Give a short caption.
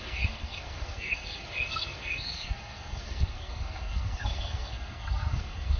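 Small birds chirping and twittering, densest through the first two-thirds, over a low wind rumble on the microphone.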